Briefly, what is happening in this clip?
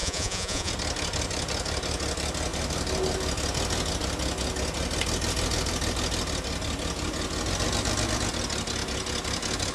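1967 Corvair's rebuilt 140 hp air-cooled flat-six running as the car drives up and pulls in close.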